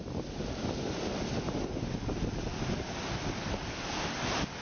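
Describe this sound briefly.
Atlantic surf breaking over boulders and washing up a sand beach, with wind buffeting the microphone in a low, fluttering rumble.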